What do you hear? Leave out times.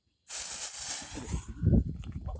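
Consumer firework tube going off.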